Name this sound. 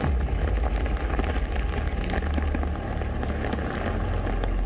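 floodwater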